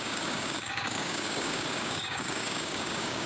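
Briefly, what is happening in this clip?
Stationary diesel engine chugging steadily and driving a belt-driven grinding wheel that grinds the teeth of a sawmill blade, the abrasive grinding and the engine's even knocking mixed together.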